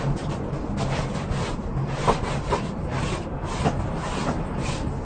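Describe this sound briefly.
Fabric rubbing and rustling as a black garment is handled under a handheld garment steamer.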